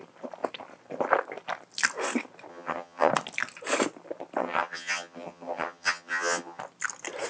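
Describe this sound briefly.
Close-miked eating.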